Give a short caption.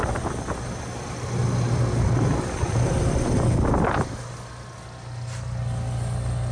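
Heat pump outdoor unit running steadily in heat mode with a low compressor and fan-motor hum, its coil heavily frosted and not switching into defrost.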